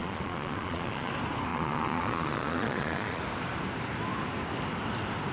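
Steady road traffic on a city street, one vehicle swelling louder as it passes about one and a half to three and a half seconds in.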